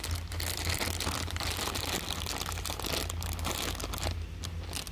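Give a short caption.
Clear plastic zip-top bag crinkling as it is gripped and squeezed around a plush giraffe toy.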